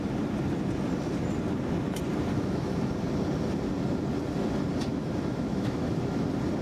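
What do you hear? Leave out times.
Cabin noise of an Airbus A320 in flight on approach: a steady low drone of airflow and engines, with two faint ticks.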